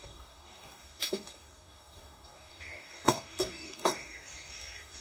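Spoons and forks clinking against plates and bowls at a meal: one clink about a second in, then three sharper, louder clinks in quick succession a little past the middle.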